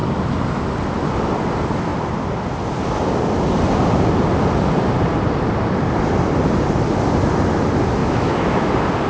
大溪, 太麻里鄉南迴公路 - on the beach
on the beach, Sound of the waves, traffic sound
Zoom H2N MS+ XY